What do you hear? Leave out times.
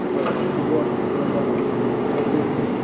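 Daub Slim vacuum dough divider running: a steady hum from its vacuum pump and drive.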